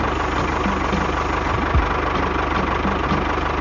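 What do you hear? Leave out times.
Steady engine running noise for a miniature DIY tractor, with a constant whine and a light regular knocking.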